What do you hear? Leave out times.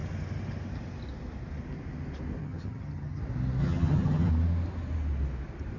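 Road traffic: cars passing on a street.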